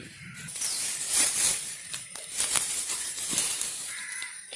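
Leaves and stems of small herbs (keezharnelli) rustling and crackling as they are grabbed and pulled up by hand, in irregular bursts.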